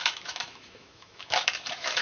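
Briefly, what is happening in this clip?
Blue glass decorative gems poured from a ceramic bowl into the shallow planter top of an essential oil diffuser, clattering against each other. A short spill comes first.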